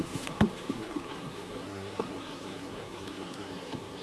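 Honey bees buzzing around an open hive, a steady hum. A few light knocks come from the wooden frames being handled, near the start and about two seconds in.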